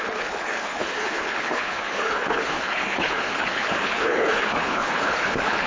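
Footsteps crunching on a gravel and dirt trail while walking uphill, a short step sound about every three-quarters of a second, over a steady rushing hiss.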